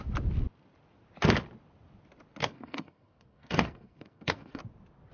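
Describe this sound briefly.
Newly fitted rear door handle and latch of a Citroën camper van clicking and clunking as it is turned and the rear door worked.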